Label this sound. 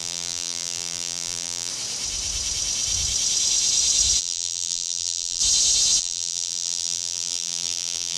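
cicada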